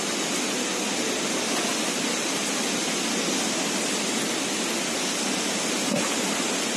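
Steady hiss of outdoor background noise, with one sharp click about six seconds in.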